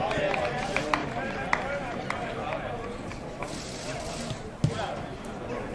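Footballers' voices calling to each other, with several sharp thuds of a football being kicked, the loudest about four and a half seconds in.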